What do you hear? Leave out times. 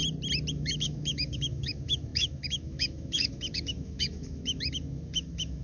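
White-throated kingfisher nestlings begging in their burrow nest.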